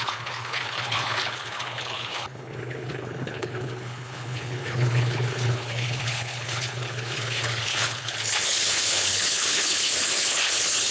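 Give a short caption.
Portable cement mixer running, with wet concrete and gravel tumbling and rattling in the turning drum over a steady motor hum.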